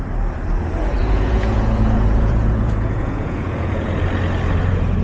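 Cars driving slowly past at close range, one after the other: a low engine hum and tyre noise that swells about a second in and is loudest around two seconds.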